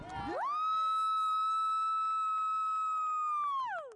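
A spectator close by yelling one long, high-pitched cheer for a goal. It sweeps up about half a second in, holds steady for about three seconds and drops off at the end.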